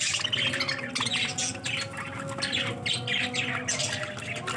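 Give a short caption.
A flock of budgerigars chattering and chirping continuously, many birds calling at once, with a few sharper, louder calls standing out.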